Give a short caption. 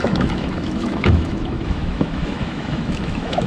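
Wind buffeting the microphone over open water around a fishing kayak.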